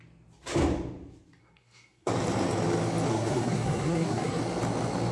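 A thump about half a second in, then an electric food chopper's motor starts suddenly and runs steadily, chopping onions, garlic, green chillies and coriander in its glass bowl.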